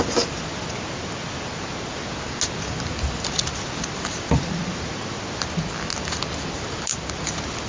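Small plastic toy figure being handled and pressed onto its striped plastic base: scattered light clicks and taps, the loudest near the end.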